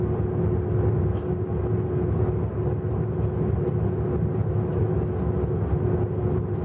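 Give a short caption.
Steady cabin noise of an Airbus A320 in the climb, heard from a seat beside its IAE V2500 turbofan: a deep, even rush of engine and airflow with a steady low hum running through it.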